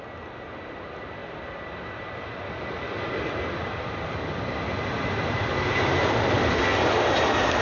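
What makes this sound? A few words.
jet airliner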